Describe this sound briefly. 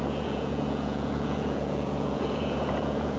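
Steady low drone of a boat engine holding one pitch, over the wash of water around the hull.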